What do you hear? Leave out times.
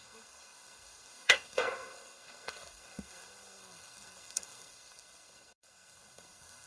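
Ciuriși (Romanian fried dough) frying in hot oil in a pan, a steady sizzle.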